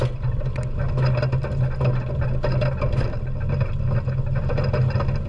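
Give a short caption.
ATV engine running at a steady speed while driving over rough dirt, heard from a camera on the front-mounted magnetic sweeper bar, with frequent small knocks and rattles throughout.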